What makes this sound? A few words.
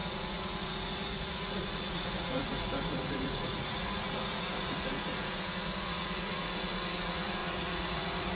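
drone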